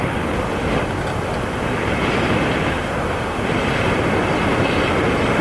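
Steady rush of airflow buffeting the camera's microphone in tandem paraglider flight.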